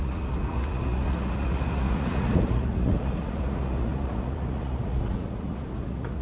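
Train running on an elevated railway: a steady rumble, with a faint high whine that stops about two and a half seconds in.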